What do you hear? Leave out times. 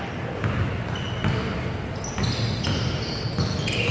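Indoor basketball game: the ball bouncing on the court and short high sneaker squeaks, over crowd voices echoing in a large gym.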